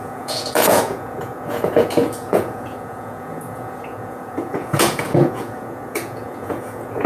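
A few sharp knocks and clatters of things being handled, the loudest about a second in and the others in small clusters later, over a faint steady hum.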